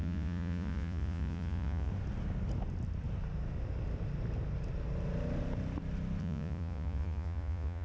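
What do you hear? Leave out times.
Honda Africa Twin motorcycle engine running at riding speed, its pitch climbing and dropping several times with the throttle and gear changes. Steady wind and road noise runs underneath.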